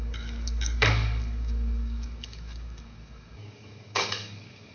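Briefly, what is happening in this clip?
Scissors cutting open a mesh squishy stress ball.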